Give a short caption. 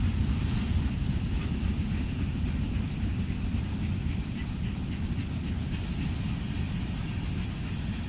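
Union Pacific freight train rolling past at close range.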